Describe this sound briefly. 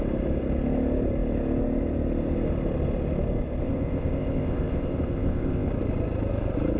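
Husqvarna FE350 single-cylinder four-stroke dirt bike engine running on the move, its pitch rising and falling as the throttle opens and closes, over a steady low rumble.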